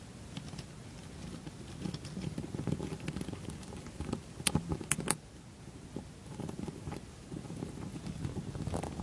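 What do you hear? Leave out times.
Dwarf hamster chewing a shelled peanut: small sharp crunches and clicks at irregular intervals, over a soft rustling of paper bedding.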